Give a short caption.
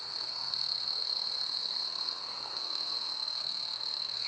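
A chorus of calling animals.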